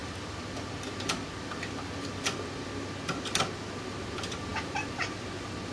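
Domestic kitten chattering at a fly she can't reach: a string of short, clipped chirps and clicks, irregularly spaced, the excited call of a cat watching prey.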